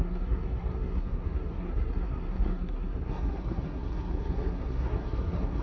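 Steady low rumble of a ferry's engines and machinery heard from inside the ship, with a couple of faint clicks.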